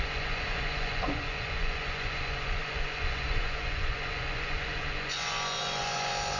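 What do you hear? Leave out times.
Belt-driven electric wood planer (jointer) running and shaving a heavy timber beam fed across its cutter head. The cutting noise is loud and steady, changing abruptly several times.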